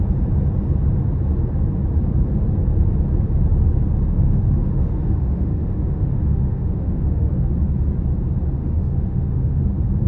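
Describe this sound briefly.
Steady low road and tyre rumble inside a moving car's cabin.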